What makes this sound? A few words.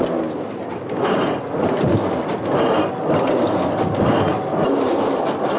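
printing press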